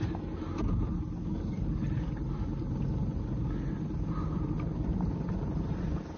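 Small boat's motor running at low speed, a steady low rumble under way. There is one loud knock about a second in, and the rumble drops off near the end.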